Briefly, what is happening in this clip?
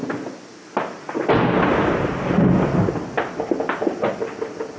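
Distant shelling and gunfire: a few sharp cracks.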